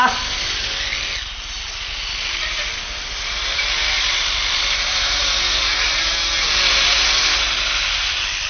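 Motors of a remote-controlled manipulator robot's arms running as the arms move, a steady hiss over a low hum that grows a little louder in the middle and eases off near the end.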